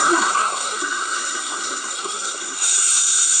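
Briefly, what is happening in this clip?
Scuba regulator breathing heard underwater: a rushing gurgle of exhaled bubbles alternates with a high hiss of air drawn through the demand valve.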